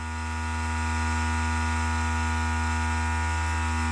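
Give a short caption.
Homemade Harwell-type thermomechanical generator, a free-piston Stirling engine, running with a loud steady low hum rich in overtones.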